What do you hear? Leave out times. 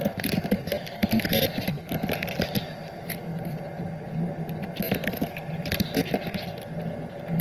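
Typing on a computer keyboard: an irregular run of keystroke clicks.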